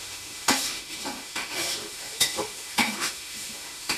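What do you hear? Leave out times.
A metal spoon stirring and scraping chopped vegetables frying in oil in a metal pot, with irregular scrapes and clinks over a faint sizzle.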